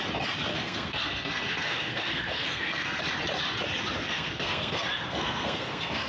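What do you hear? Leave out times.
Train wagons rolling past close by: a steady steel-wheel rumble with frequent sharp clacks as the wheels cross rail joints.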